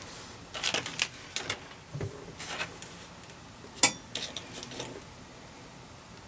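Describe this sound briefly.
Light clicks and clatter of small parts being handled on a wooden workbench.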